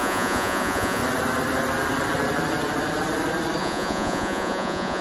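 Helicopter flying overhead: a steady, loud rotor and engine noise that holds even throughout.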